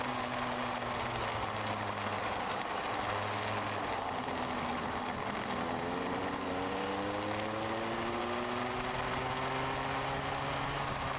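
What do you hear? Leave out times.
Bambino go-kart's small 50cc two-stroke engine heard on board through a lap.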